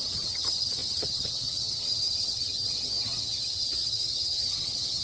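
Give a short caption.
Chorus of insects singing steadily, a continuous high-pitched drone made of several pitches held together.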